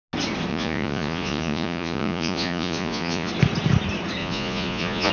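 Small birds chirping repeatedly over steady room noise, with two soft thumps about three and a half seconds in.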